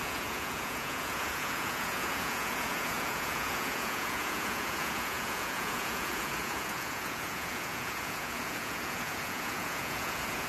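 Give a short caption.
Heavy rain falling in a steady downpour: a dense, even hiss of water that never lets up.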